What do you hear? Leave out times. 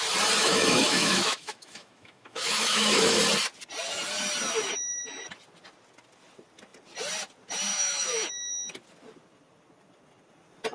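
Cordless drill running into wood in four short bursts, some with a high motor whine.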